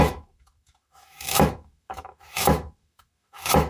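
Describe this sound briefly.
Stainless-steel vegetable cleaver (Winco KC-401) chopping a carrot into round slices on a wooden cutting board.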